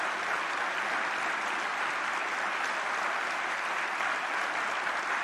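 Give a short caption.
Large crowd clapping in steady, sustained applause.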